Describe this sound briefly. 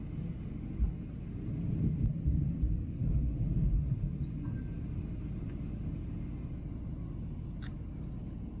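Steady low rumble of an airliner cabin during its descent to land: engine and airflow noise carried through the fuselage.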